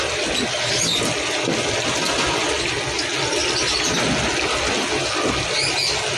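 Chicken and broccoli simmering in water in a cooking pot: a faint, steady bubbling with small pops.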